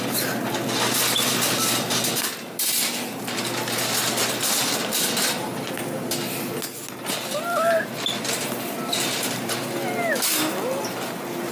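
Shopping cart being pushed, with rattling and a few sharp knocks and clatters scattered through, over faint distant voices.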